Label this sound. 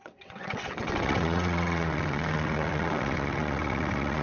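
lawn mower engine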